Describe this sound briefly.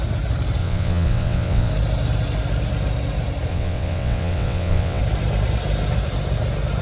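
A 1969 Triumph TR5 race car's 2.5-litre straight-six, breathing through triple Weber carburettors, idling steadily.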